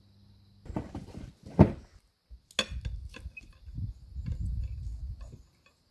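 Cutlery and crockery clinking and knocking: a serving spoon against a bowl and plates, then knives and forks working on plates. The sharpest knock comes about two seconds in, and a low rumbling noise runs through the second half.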